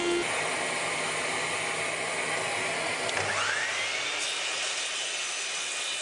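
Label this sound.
mitre saw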